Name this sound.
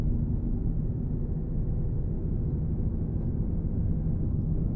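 car horn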